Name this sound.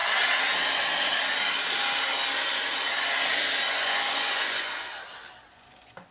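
hair dryer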